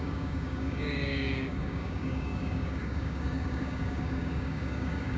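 Trawler's engine running with a steady low drone and a constant hum.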